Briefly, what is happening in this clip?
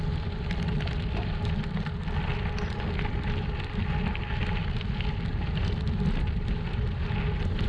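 Gravel bike riding over a rough, rocky two-track: tyres crunching and the bike rattling, with many small clicks and knocks over a constant low rumble.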